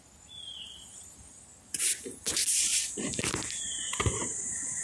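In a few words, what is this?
rustling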